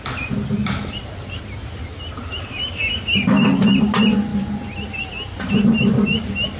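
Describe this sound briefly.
Rural outdoor background with a high, even chirping that runs throughout.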